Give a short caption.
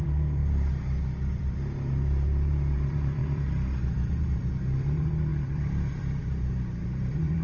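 McLaren 675LT's twin-turbo V8 idling, with several light blips of the throttle that briefly raise its pitch.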